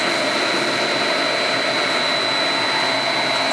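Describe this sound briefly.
Twin-die plastic film extruder line running: a constant rushing machine noise with a steady high whine over it.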